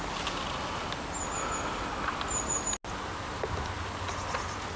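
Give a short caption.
Buckfast honeybees buzzing around an opened hive: a steady hum.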